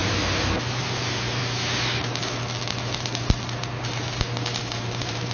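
Arc welding on steel plate: a steady hiss with crackling spatter over a low electrical hum, and a few sharp pops.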